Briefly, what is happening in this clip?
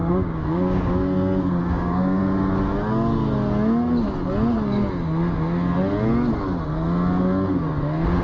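Ski-Doo Freeride 146 turbo snowmobile's two-stroke engine working hard in deep snow, its pitch rising and falling over and over as the throttle is worked on a climb.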